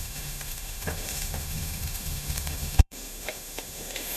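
Steady faint crackling hiss over a low hum, with a few light ticks. About three seconds in there is a sharp click, then the sound drops out for a split second.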